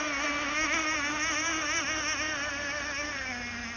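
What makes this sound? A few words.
nitro engine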